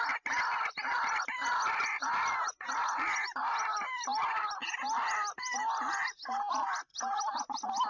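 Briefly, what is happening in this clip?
White-breasted waterhen chicks calling for their mother.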